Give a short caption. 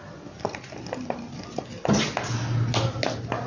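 Handling noise from a hard plastic toy being turned in the hand.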